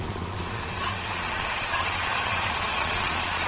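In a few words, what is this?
diesel train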